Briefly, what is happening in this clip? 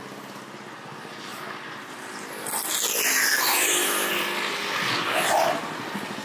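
Road traffic going past close by: motorcycle and small-truck engines passing one after another.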